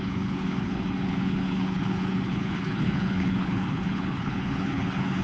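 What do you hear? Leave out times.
John Deere 7750i self-propelled forage harvester running steadily under load as it picks up and chops grass for silage, with the tractor hauling the trailer alongside adding its own engine sound.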